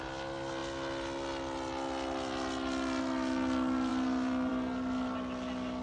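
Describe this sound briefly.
Seagull Extra 300 radio-controlled aerobatic model plane's engine and propeller in flight, the pitch repeatedly swinging up and down as it makes passes and manoeuvres.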